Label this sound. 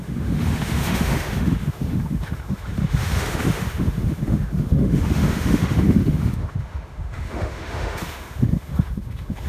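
waves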